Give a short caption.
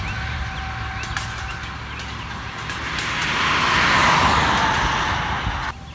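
Two road vehicles passing one after another, each swelling up and fading away with tyre noise.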